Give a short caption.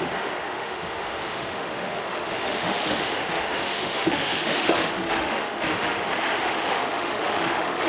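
New York City subway car running through a tunnel, heard from inside the car: a steady rumble of wheels on rail, with rattling and clicks over the rail joints, growing a little louder as it goes.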